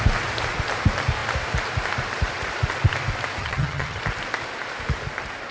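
An audience of students applauding, many hands clapping at once, the applause slowly dying away toward the end.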